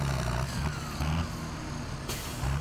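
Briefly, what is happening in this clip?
John Deere farm tractor's diesel engine at full throttle pulling a weight-transfer sled under heavy load.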